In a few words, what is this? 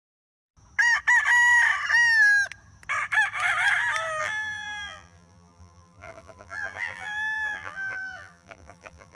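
rooster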